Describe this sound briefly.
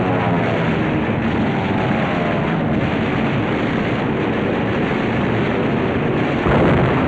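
Piston warplane engines running loud, their pitch sliding up and down as the planes dive.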